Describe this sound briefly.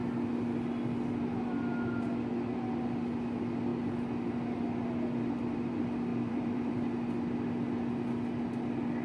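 NuWave air fryer running, its fan and heater giving a steady, even hum.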